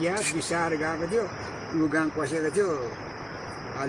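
An elderly man speaking in short phrases, with pauses between them.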